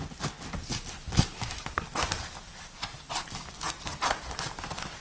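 Brown paper mailing envelope being handled: faint rustling and crinkling of the paper with scattered small clicks, and one sharper knock about one and a half seconds in.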